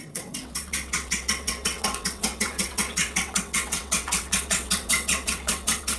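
A fork beating egg in a bowl, clicking against the bowl in a fast, even rhythm of about six strokes a second.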